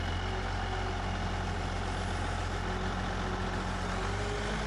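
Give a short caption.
Case IH 9370 four-wheel-drive tractor's Cummins N14 six-cylinder diesel running steadily.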